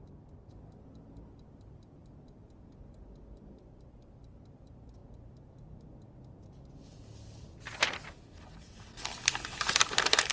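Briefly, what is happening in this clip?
Sheets of paper being torn and crumpled by hand.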